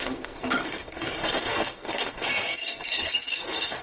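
Plastic and paper packaging crinkling and tearing as metal satellite-dish mounting brackets are pulled out, the brackets clinking against each other and the concrete floor. The handling is busiest about one and a half to three and a half seconds in.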